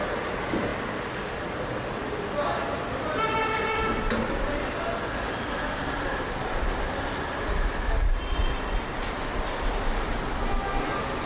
to stand at the balcony in Naples, TNT squat - March 2005
Naples, Italy